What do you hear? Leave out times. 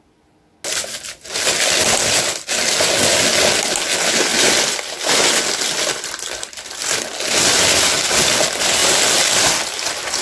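Thin plastic carrier bag rustling and crinkling as a takeout meal is unpacked, with sharp crackles as it is crumpled.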